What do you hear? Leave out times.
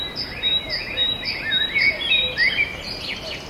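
Several wild birds singing and calling.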